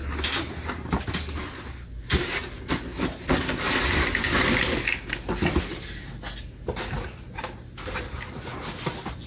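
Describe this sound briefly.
Cardboard packaging being handled and opened: scattered knocks and taps of box flaps and lids.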